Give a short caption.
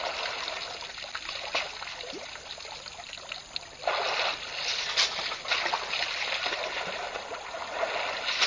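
African elephants bathing and drinking in a waterhole.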